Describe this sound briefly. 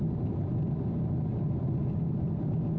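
Jet airliner cabin noise in flight: a loud, steady, low rush of engines and airflow heard from inside the passenger cabin, with no change throughout.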